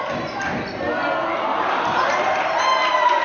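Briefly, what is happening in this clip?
A basketball being dribbled on a gym's hardwood floor, among the voices of players and spectators, echoing in a large hall.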